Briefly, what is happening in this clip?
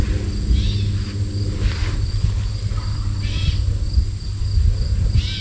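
Insects droning steadily in the background, with scattered clicks and scrapes of PVC pipe fittings being handled.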